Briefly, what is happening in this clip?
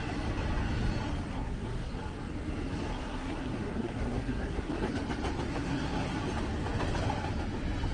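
BNSF double-stack intermodal freight train rolling past, its well cars' steel wheels making a steady noise on the rails with scattered clicks.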